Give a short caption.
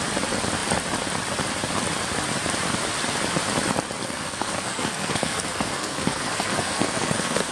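Steady heavy rain falling on wet ground, puddles and fallen leaves, an even hiss of drops with no break.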